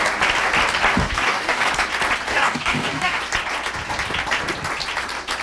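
Audience applauding with many hands clapping, the clapping thinning out and growing quieter toward the end.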